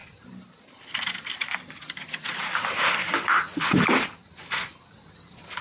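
Wooden modelling tool scraping and rubbing over the surface of a clay figure: an irregular run of scratchy strokes, loudest about three to four seconds in.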